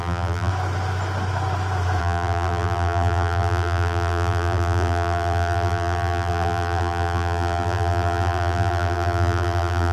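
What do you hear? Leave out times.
Diesel engines of a small Komatsu bulldozer and a dump truck running at a steady low drone.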